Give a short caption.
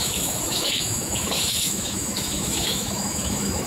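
Steady high-pitched insect chorus, with a few faint short rustles from footsteps through dry palm fronds.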